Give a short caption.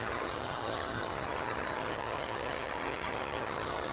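Handheld gas torch flame burning with a steady, even rushing hiss as it heats bare steel body panel for lead work.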